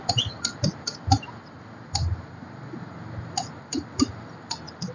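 Marker tip tapping and clicking against the writing board as words are written: an irregular run of quiet, sharp clicks in small clusters.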